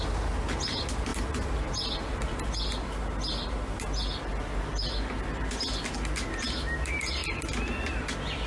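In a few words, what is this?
bird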